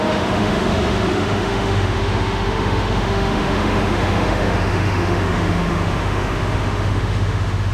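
Chevrolet Silverado pickup's engine idling steadily with an even low throb.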